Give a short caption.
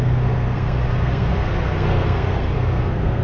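Semi truck's diesel engine running with steady road rumble, heard from inside the cab while driving.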